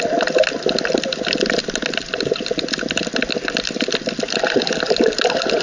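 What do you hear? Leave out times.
Underwater sound in the sea: water movement with a dense, irregular crackle of many small clicks.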